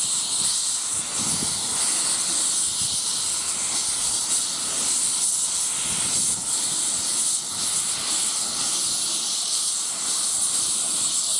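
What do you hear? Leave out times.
A 15-inch-gauge miniature steam locomotive hissing steam, with its cylinder drain cocks blowing as it moves off.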